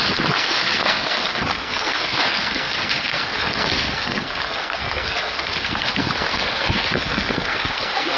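Fast river current running over a shallow riffle: a steady rushing hiss of moving water.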